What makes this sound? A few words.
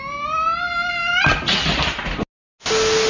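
cat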